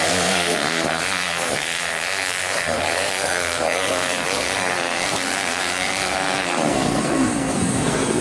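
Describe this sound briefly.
Dirt bike engines running.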